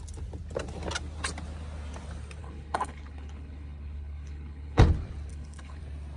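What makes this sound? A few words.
car door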